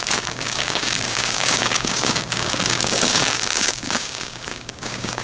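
Plastic packaging and bubble wrap crinkling and rustling in a dense run of irregular crackles as hands peel tape off a small plastic bag.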